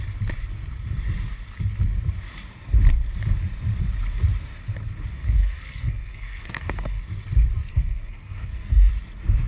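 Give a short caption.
Dragon boat under paddle.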